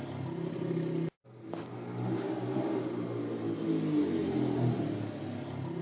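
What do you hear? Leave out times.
Motorcycle engine revving up and down.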